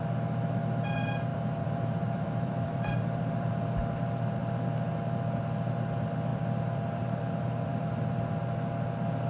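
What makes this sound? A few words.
computer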